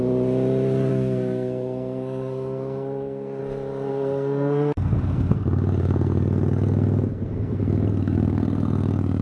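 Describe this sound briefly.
Motorcycle engines accelerating through a hairpin bend, the pitch climbing as each bike pulls away. Several separate passes follow one another, joined by abrupt cuts.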